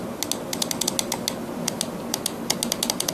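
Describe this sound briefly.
AJAZZ AJ139 Pro gaming mouse buttons being clicked over and over in quick runs of sharp clicks, with short pauses between runs.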